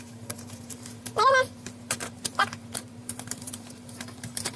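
Pages of a small paper instruction booklet being flipped through: a scattered run of light, crisp flicks and rustles, over a steady low hum. A short vocal murmur about one and a half seconds in is the loudest moment.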